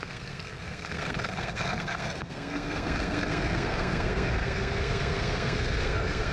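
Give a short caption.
Wind buffeting the microphone and tyres rumbling over gravel as a Zero 10X electric scooter is ridden.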